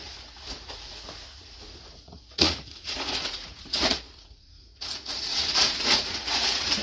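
Plastic bag crinkling and rustling as clothing is handled and pulled out, with two sharp crackles about two and three and a half seconds in and steadier rustling over the last couple of seconds.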